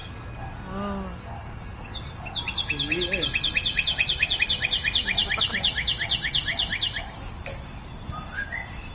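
A bird singing a fast run of repeated high, falling notes, about six a second, lasting about five seconds.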